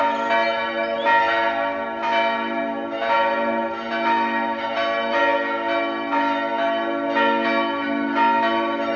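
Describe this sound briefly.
Swinging church bells of a four-bell parish church peal ringing together. Their strikes overlap and follow one another steadily with no pause, and each bell's tone rings on.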